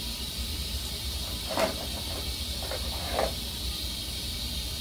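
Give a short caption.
A steady hiss over a low hum.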